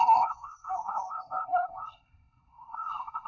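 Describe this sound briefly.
Zebra dove (perkutut Bangkok) singing steadily.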